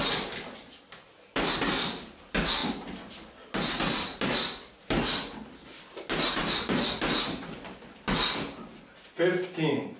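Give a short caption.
Boxing-gloved punches landing on a hanging heavy bag in quick combinations of two to five sharp slaps.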